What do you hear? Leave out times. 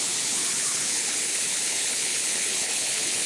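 Waterfall cascades steadily rushing as white water pours over rocks.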